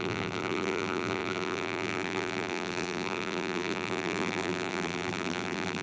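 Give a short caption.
Farmall F-20 tractor's four-cylinder engine running steadily, with a fast, even beat of firing pulses.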